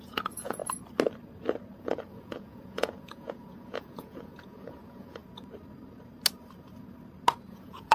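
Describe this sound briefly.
Close-miked eating sounds with a spoon at the mouth.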